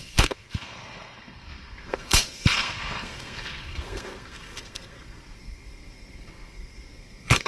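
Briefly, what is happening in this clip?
Rifle shots at feral hogs at night: seven sharp, loud cracks in five groups.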